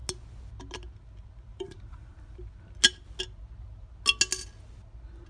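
Pull tab of an aluminium drink can being worked back and forth by hand to break it off: a series of sharp metallic clicks, the loudest about three seconds in and a quick cluster of them at about four and a half seconds. A short rustle of handling near the end.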